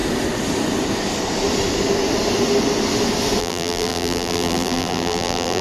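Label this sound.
train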